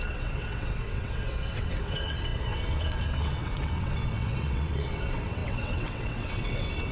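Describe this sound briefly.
Wind buffeting the microphone of an action camera carried on a moving bicycle.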